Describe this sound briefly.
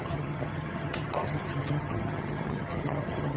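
Kitchen knife slicing through raw rolled börek dough in a metal baking pan: scattered light clicks and taps as the blade meets the pan.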